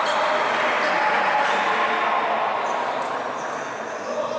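Spectators cheering and shouting at a basketball game, a burst of crowd noise that slowly dies down over a few seconds, with a basketball bouncing on the court.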